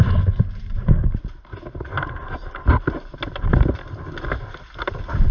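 Rumbling movement and wind noise on a body-worn camera's microphone, with scattered clicks and knocks throughout.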